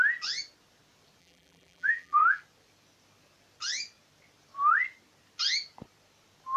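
Domestic canary giving short, rising whistled call notes. They come in quick twos and threes at first, then singly about once a second.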